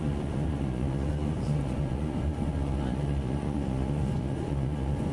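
Cabin noise inside an Airbus A319 airliner climbing out after takeoff: the jet engines and the air rushing past the fuselage make a loud, steady low drone, with a faint steady hum above it.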